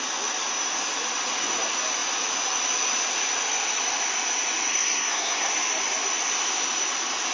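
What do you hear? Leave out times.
Steam locomotive letting off steam: a steady hiss that does not let up and has no chuffing beat.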